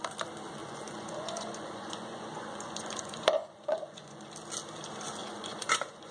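Frothy blended lychee pulp poured from a mixer jar into a mesh strainer to strain out the juice: a steady soft fizzing, with a few clicks and knocks, the loudest a little under three and a half seconds in and another about five and a half seconds in.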